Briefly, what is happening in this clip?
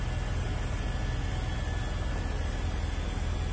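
Helicopter cabin noise in flight: a steady, loud, low drone of the rotor and engine, with a faint steady higher whine on top, heard from inside the cockpit.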